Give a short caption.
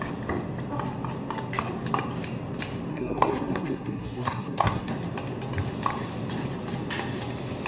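Irregular light clinks and taps of a metal milk can and a small cup, handled while condensed milk is poured into a bowl of beaten eggs, over steady background noise.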